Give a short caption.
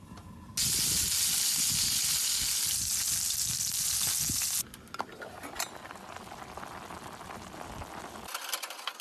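Small wood-burning galvanized-steel can stove in use.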